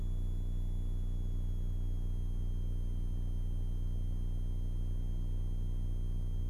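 Cirrus SF50 Vision Jet's single turbofan engine at idle during taxi, heard as a steady low hum with faint high whines. One whine dips slightly in pitch about two seconds in.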